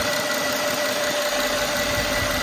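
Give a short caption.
Mercedes W221's twin-turbo V6 idling steadily with the bonnet open, a constant high whine riding over the low running of the engine.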